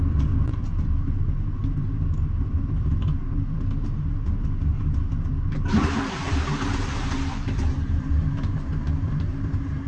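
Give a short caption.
A steady low mechanical drone, like a motor running.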